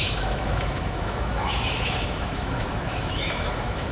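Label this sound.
parrot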